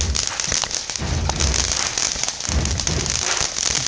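Ground fountain firework spraying sparks: a dense crackling hiss, with a low rumble swelling and fading every second or so.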